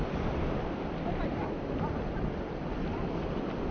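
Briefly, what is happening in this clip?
Ocean waves breaking and washing up the beach in a steady rush that swells and eases, with wind buffeting the microphone.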